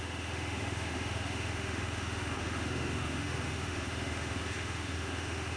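Fuel-injected motorcycle engine idling steadily at an abnormally high idle speed. This engine has no idle adjustment screw, so the fault is set right at its idle air control valve (IACV).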